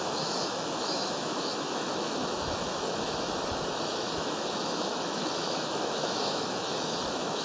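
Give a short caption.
Steady rushing of a mountain stream flowing under a bridge.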